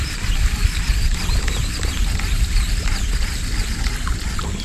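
Wind rumbling on the microphone over open water, with faint high chirping from wildlife in the marsh.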